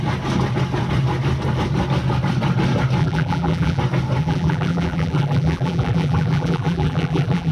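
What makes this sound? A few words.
washing machine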